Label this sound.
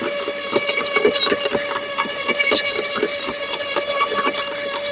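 garden shredder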